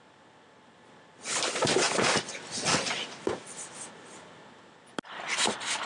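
Handling noise: rustling with a few sharp knocks, then a click and a short rustle, as a thick hardback book is picked up and opened and the camera is jostled.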